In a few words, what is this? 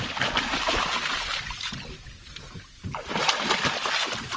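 water splashing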